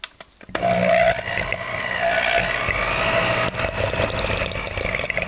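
Electric hand mixer switching on a little over half a second in and running steadily, its wire beaters clicking against a glass bowl as they beat cubes of cream cheese soft.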